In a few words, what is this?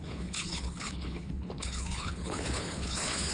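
freezer frost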